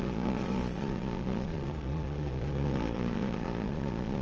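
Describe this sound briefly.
Loncin XWolf 300 ATV engine running under way, its revs rising and falling again and again as the throttle is worked.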